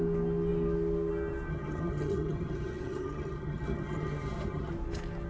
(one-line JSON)
{"title": "Limburg an der Lahn, Deutschland - various church bells, walking", "date": "2014-07-13 18:00:00", "description": "walk through the narrow streets around the Limburger Dom, 6pm churchbells from the cathedral and others\n(Sony PCM D50, DPA4060)", "latitude": "50.39", "longitude": "8.07", "altitude": "129", "timezone": "Europe/Berlin"}